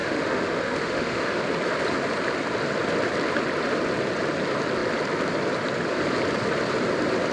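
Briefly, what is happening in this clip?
Steady rush of whitewater from a standing river wave breaking right at the microphone, an even churning noise with no breaks.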